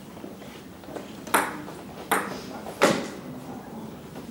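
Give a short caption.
Table tennis ball clicking off paddles and the table.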